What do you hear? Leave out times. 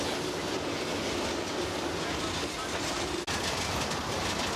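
Steam train's open-sided passenger carriage running on narrow-gauge track: a steady rumble and clickety-clack of wheels on rail, heard from inside the carriage.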